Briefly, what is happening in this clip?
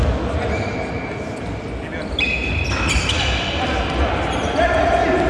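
Basketball game sounds in a large echoing sports hall: the ball bouncing on the hardwood court during live play, with wordless voices calling out.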